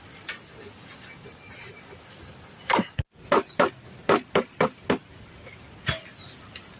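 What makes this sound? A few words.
bamboo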